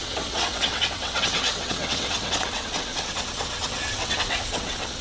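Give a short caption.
Smash burger patties sizzling on a hot electric flat-top griddle plate at about 400 degrees. A metal spatula repeatedly scrapes across the steel under a patty to lift its seared crust for the flip.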